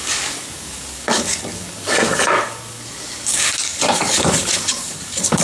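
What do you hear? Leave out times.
Clinks, knocks and rubbing as a worn rear coil spring and its rubber seat and bump stop are handled and pulled apart on a workbench.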